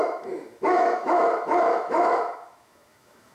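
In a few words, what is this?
dog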